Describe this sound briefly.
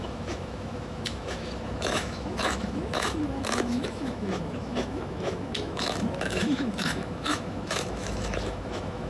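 A person chewing a mouthful of raw bitter gourd (bitter melon), with repeated crisp crunches.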